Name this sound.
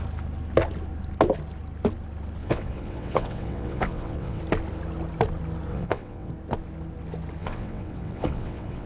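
boat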